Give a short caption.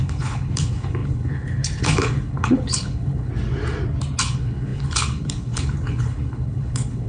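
Hands handling AA batteries and fitting them into the plastic battery compartment of a Dell MS700 travel mouse: scattered small clicks and taps.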